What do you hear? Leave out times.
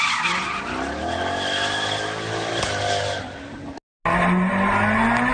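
Car drifting on asphalt.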